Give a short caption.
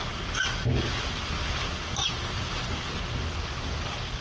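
Sliced bell peppers, okra and carrots sizzling in a frying pan as they are stirred. Scattered clicks and scrapes against the pan come through the sizzle.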